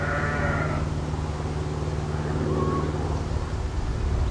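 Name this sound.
sheep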